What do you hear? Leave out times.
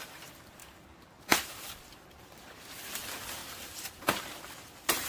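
Rustling and handling noises broken by three sharp knocks.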